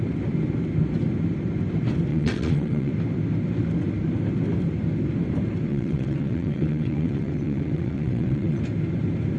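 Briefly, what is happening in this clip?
Steady low rumble inside the passenger cabin of a Boeing 777 airliner taxiing, with a couple of faint clicks.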